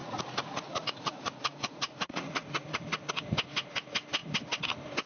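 Hand hammer striking a hot steel blade, forged from an old file, on a square steel block anvil in a quick, even rhythm of about five blows a second. The sound cuts off suddenly near the end.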